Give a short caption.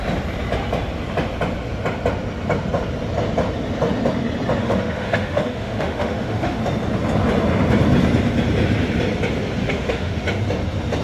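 Train passing close by on the railway line, its wheels clattering rapidly over the rails.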